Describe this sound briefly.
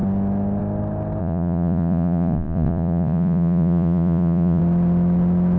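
MG ZR's X Power sports exhaust, heard right at the tailpipe as the car accelerates.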